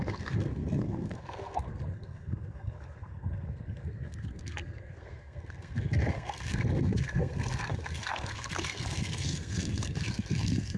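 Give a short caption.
Shallow river water sloshing and splashing as a plastic basket is swished through it and hands scoop mud into it, rinsing the mud away to sift out kupang clams.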